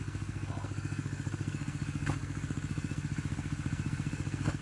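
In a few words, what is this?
motorcycle engine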